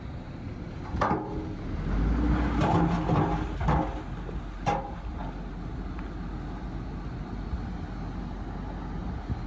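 Dongfeng dump truck running steadily with its bed tipped, as rocks and dirt slide out. A few sharp metallic clanks and knocks sound between about a half and four and a half seconds in, as rocks strike the steel bed and tailgate, then only the steady engine rumble remains.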